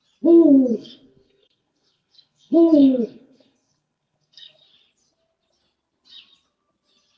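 Eurasian eagle owl giving two deep hoots about two seconds apart, each bending slightly down in pitch. Faint high chirps of small birds are heard in the background.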